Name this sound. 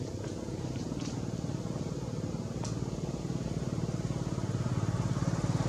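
engine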